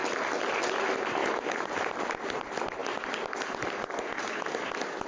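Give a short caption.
Audience applauding: dense clapping that breaks out right after the piece ends and carries on steadily, with single sharper claps standing out here and there.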